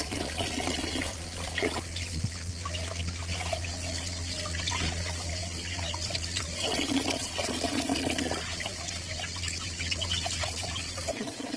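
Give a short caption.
Hands swishing and lifting leafy greens in a plastic basin of water, with splashing, dripping and trickling. Wet vegetables are handled in the water and lifted out.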